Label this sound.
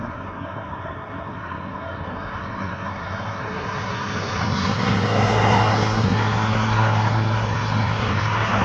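engine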